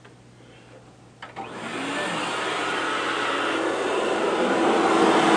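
A vacuum cleaner is switched on with a couple of clicks about a second in, then runs with a steady rushing motor and airflow noise that grows louder toward the end.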